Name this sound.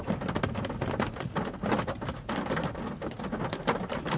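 rain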